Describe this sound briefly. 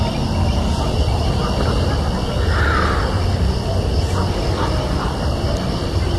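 Crickets chirping in a steady, high, pulsing trill.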